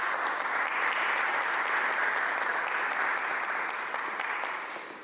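Audience applauding after a poem is read: the clapping starts suddenly, holds steady, then fades out over the last second or two.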